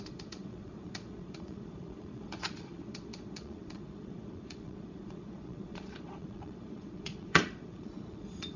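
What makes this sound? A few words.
glue gun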